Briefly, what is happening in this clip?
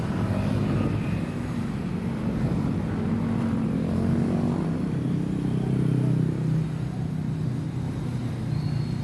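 Street traffic: the engines of passing cars, motorcycles and small utility trucks run steadily.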